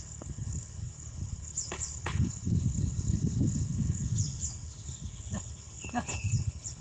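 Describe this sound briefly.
A pair of bullocks pulling a wooden plough through dry soil: scattered soft knocks and thuds, heard over a steady high insect drone with short chirps on top of it.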